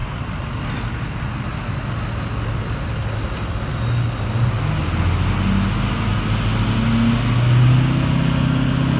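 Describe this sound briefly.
Steady traffic and wet-road noise.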